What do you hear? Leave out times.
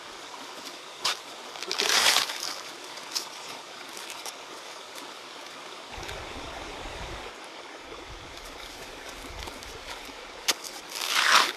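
A knife cutting and stripping the fibrous layers off a banana pseudostem.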